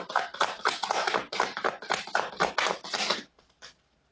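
Tarot deck being shuffled by hand: a rapid run of card strokes, several a second, that stops about three and a half seconds in, followed by a couple of faint ones.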